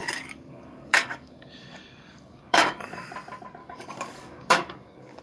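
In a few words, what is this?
coffee grinder parts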